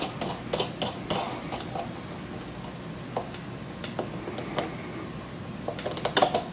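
Light clicks and taps of small prop bushings being handled and test-fitted on a drone motor and propeller hub, scattered through, with a quick run of clicks about six seconds in.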